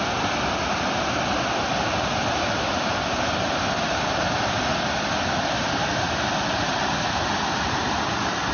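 Small waterfall on a brook, water pouring over an old weir and splashing onto rocks with a steady rushing sound.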